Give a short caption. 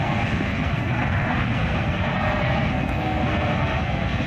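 Freight train cars rolling away on the rails with a steady rumble of wheels on track.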